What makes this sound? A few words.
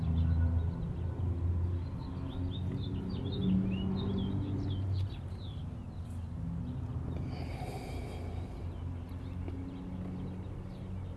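birds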